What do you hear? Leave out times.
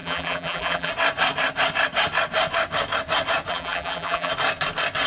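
Hacksaw cutting through a high-pressure power steering hose that has metal mesh inside, in quick, even back-and-forth strokes.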